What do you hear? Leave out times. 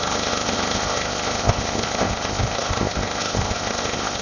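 Single-cylinder, air-cooled four-stroke 5.5 hp Honda lawnmower engine running steadily under load as the power head of a converted Evinrude outboard, driving the boat along.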